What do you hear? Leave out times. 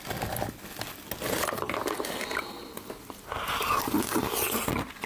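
A hollow dome of balloon-frozen ice being cracked open by hand and its frosty inner ice picked apart and bitten: dense, irregular crackling and snapping of ice.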